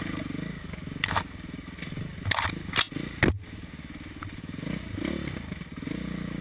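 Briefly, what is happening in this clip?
Dirt bike engine running over rough trail, with several loud surges of throttle and many sharp knocks and clatters from the bike over the ground.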